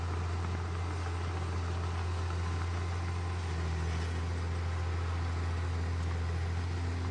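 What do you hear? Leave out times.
Heavy diesel engine of earthmoving machinery working, with a deep steady hum whose pitch sinks and rises as the load changes.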